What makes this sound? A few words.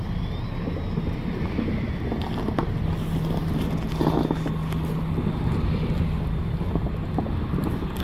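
vehicle engine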